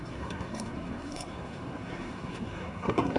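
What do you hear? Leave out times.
Socket wrench on an extension running down the bolts of a new valve cover, with scattered ratchet clicks and metal clinks over a steady low hum.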